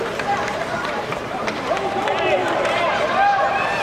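Ice hockey rink spectators shouting and calling out, several high voices overlapping and growing busier toward the end, with scattered clicks of sticks, puck and skates on the ice.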